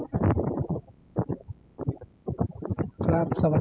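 A man speaking in short phrases with brief pauses, ending in a Thai greeting.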